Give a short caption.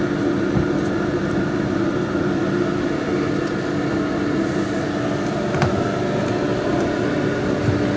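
Steady, even background hum like a fan or air conditioner running.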